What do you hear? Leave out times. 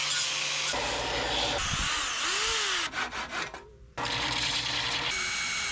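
Woodworking tool sounds in quick cuts that start and stop abruptly.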